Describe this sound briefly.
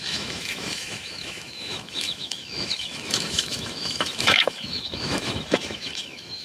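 Plastic-coated steel garden stakes clicking and knocking against each other as they are pulled from a bundle and pushed into hard, wet soil, with a few sharp clacks.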